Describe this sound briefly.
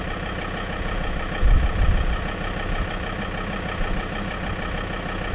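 A vehicle engine idling steadily.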